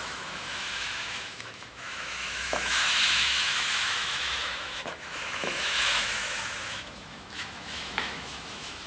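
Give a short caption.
Wads of tarlatan-like cloth rubbing and wiping ink across an inked copper printing plate.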